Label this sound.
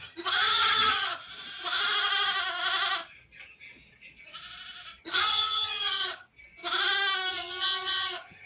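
lamb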